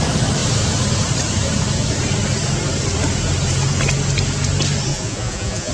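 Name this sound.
vehicle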